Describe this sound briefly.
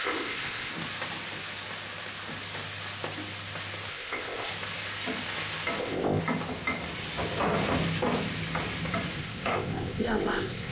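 Sliced carrots sizzling in oil in a frying pan while being stirred, a steady hiss.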